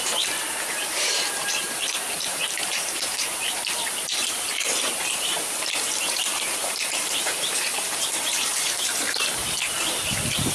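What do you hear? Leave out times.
Eating by hand from banana leaves: chewing, lip smacks and fingers working rice, heard as a run of small irregular clicks.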